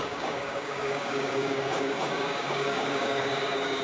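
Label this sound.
electric train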